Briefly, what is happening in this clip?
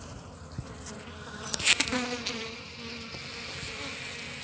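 A crowd of honey bees buzzing on an open comb.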